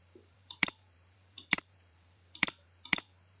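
Computer mouse button clicking about once a second, six times, each a faint tick followed by a sharper click, as it steps through presentation slides. A steady low hum runs underneath.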